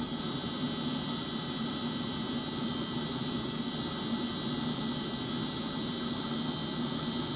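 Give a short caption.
Webasto diesel heater running steadily at half load: a continuous whir-and-roar of its combustion air fan and burner, with no change in pace.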